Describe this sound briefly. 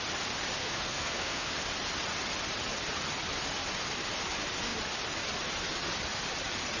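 Loud, steady hiss of static recording noise that does not change or pause, with nothing else heard over it.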